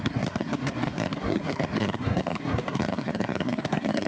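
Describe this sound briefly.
Daytime aerial fireworks.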